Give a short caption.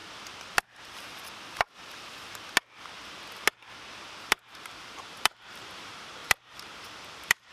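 Hatchet splitting a hard-to-split piece of firewood on a wooden stump chopping block. There are a few scattered knocks first.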